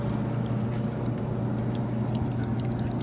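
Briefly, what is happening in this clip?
A shaken cocktail being double-strained from a shaker through a fine-mesh strainer into a glass of ice, liquid trickling and dripping steadily, with a few faint ticks, over a steady low hum.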